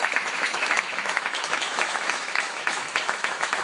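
Theatre audience applauding, many hands clapping densely and steadily.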